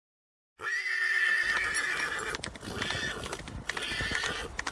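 After a second of silence, a horse whinnies once, loud and drawn out for about a second and a half. Its hooves then beat steadily in sand.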